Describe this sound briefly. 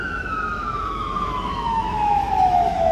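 A Seattle Fire Department Medic One ambulance idles with a low, steady engine hum.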